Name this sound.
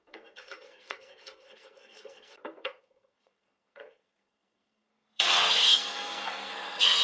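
power saw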